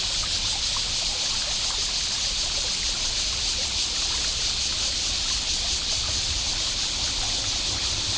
隆昌村, Donghe Township - Cicadas and streams
Cicadas sound, The sound of water streams
都蘭林場 Donghe Township, Taitung County, Taiwan, 6 September 2014